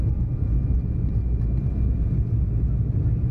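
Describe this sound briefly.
Steady jet airliner cabin noise from engines and airflow, heard from a window seat by the wing: a constant low rumble with a faint steady whine above it.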